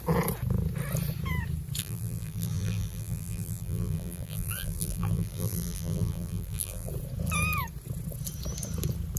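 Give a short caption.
Cat purring steadily, a low continuous rumble, with a few short, high mews from a young kitten.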